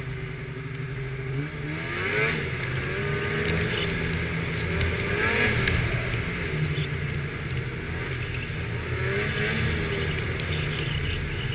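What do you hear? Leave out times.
Snowmobile engine heard from the rider's seat while riding, its pitch rising and falling several times as the throttle opens and eases.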